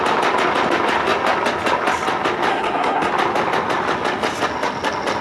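Small 3D-printed four-stroke compressed-air engine on an RC car running in quick sharp puffs, fed from a 2-litre bottle of compressed air. The puffs come about seven a second at first, slowing to about four a second and growing fainter as the car pulls away.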